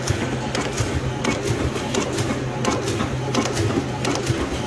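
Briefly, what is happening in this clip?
Shiki 30MDFU flatbed label printing machine running: a steady hum under a quick, uneven clatter of clicks as the label web feeds through.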